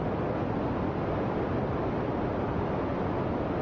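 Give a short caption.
Muddy water released from a dam's bottom outlet rushing down a rocky gorge, a loud, steady, unbroken rush.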